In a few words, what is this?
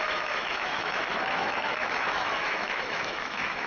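applause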